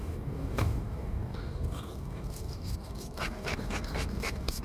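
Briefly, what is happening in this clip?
Wooden pepper mill being twisted over raw meat.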